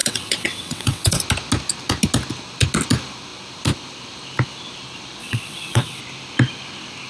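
Typing on a computer keyboard: a quick run of keystrokes for about three seconds, then a few single clicks spaced about a second apart.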